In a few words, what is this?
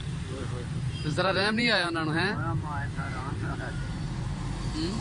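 man speaking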